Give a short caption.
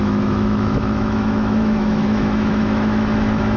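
Yamaha MT-15 V2 motorcycle's 155 cc single-cylinder engine under acceleration, its pitch rising.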